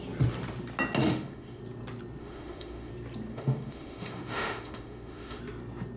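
Tableware clatter from a ceramic mug being handled and set on a table: a few sharp knocks and clinks, the loudest two close together about half a second in, then a lighter knock and a soft swish a few seconds later.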